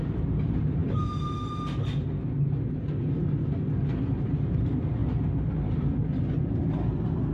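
Freight train hauled by a VL10 electric locomotive, heard from inside the cab: a steady low rumble with wheels clicking over the rail joints. A short, high whistle-like tone sounds about a second in.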